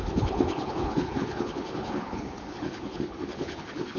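A coin scratching the coating off a paper scratch-off lottery ticket in quick, repeated short scrapes.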